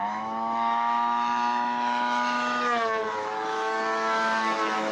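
Radio-controlled aerobatic model plane's motor opening up to high power, a loud steady buzzing tone that rises quickly at the start, shifts pitch about three seconds in as the plane manoeuvres, and falls away just before the end as the throttle comes back.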